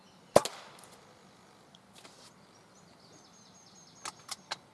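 A single sharp crack from a silenced Theoben Rapid pre-charged air rifle firing, with a short tail, about half a second in. A few faint clicks follow near the end.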